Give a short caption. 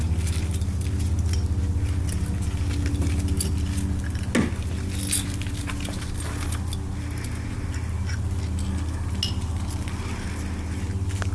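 Several puppies playing on concrete: scattered clicks, light patter and small metallic clinks.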